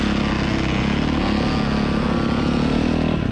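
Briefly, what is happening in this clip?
Dirt bike engine running under way on a trail ride, its pitch rising and falling as the throttle is opened and eased.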